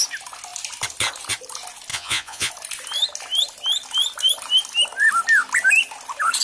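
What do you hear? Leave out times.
White-rumped shama singing loud, fast series of rapid repeated notes and trills, the harsh chattering 'kretekan' used to provoke other shamas. Sharp clicks run through it over a steady hiss.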